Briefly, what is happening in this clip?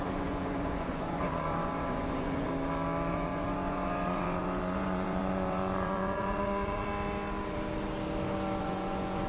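Motorcycle engine running at road speed.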